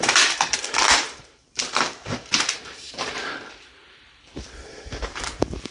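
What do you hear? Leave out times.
Footsteps crunching and scraping over grit and debris on a hard floor, in irregular bursts with two short pauses.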